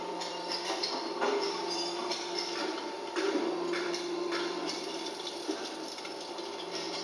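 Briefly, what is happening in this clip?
Stator-dismantling machine running with a steady hum, with frequent metal clinks and clanks as copper windings are pulled out of an electric-motor stator.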